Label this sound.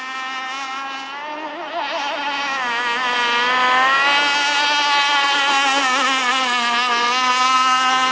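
RC boat engine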